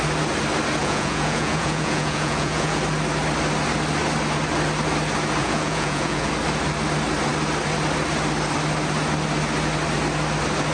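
Steady mechanical whir and hum with a constant low drone, from a machine running close by.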